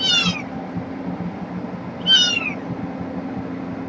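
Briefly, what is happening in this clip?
A four-week-old kitten mewing.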